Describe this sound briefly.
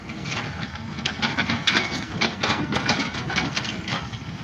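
Several hydraulic crawler excavators digging earth.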